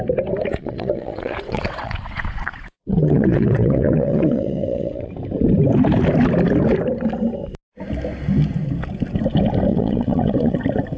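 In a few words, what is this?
scuba bubbles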